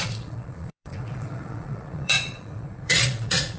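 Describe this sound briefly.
Metal spatula scraping and clinking against a steel wok as beef and wood ear mushrooms are stir-fried and scooped out onto a ceramic plate, with frequent sharp clinks over the food sizzling and a steady low hum.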